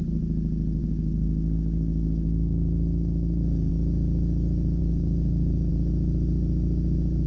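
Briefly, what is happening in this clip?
A Mitsubishi sedan's engine idling steadily.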